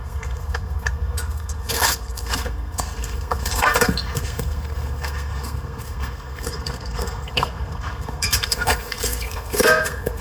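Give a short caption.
A puppy knocks and carries a stainless steel bowl on concrete, making scattered clinks and scrapes.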